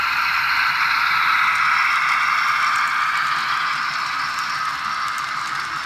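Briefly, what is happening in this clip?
N scale model freight train rolling past on the track: a steady whirring clatter of wheels on rail that swells as the train comes nearest and slowly eases off as the cars go by.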